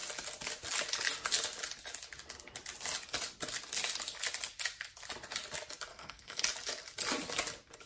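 Foil wrapper of a Donruss Optic trading-card pack crinkling and tearing as it is ripped open and handled: a dense run of fine crackles.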